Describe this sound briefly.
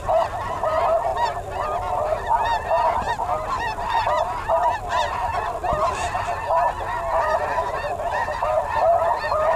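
A dense, unbroken chorus of snow goose calls, many birds calling over one another at once.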